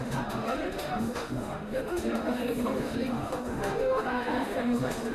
café bar walker, hauptplatz 21, 4020 linz